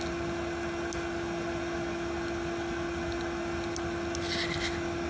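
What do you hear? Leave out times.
Electric blower fan running steadily with a constant hum and hiss.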